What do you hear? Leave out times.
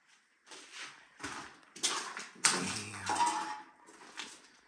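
Footsteps crunching and scuffing over plaster rubble and debris on a concrete floor, irregular.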